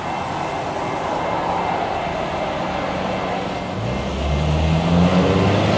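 Road traffic passing, with one vehicle's engine climbing in pitch as it speeds up about three and a half seconds in, getting louder.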